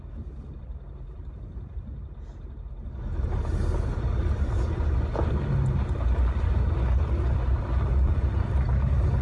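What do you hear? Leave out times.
Vehicle driving over a desert dirt track, heard from inside.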